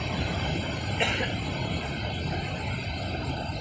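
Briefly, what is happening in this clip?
Chitrakot Falls on the Indravati River in flood: a steady rush of heavy falling water.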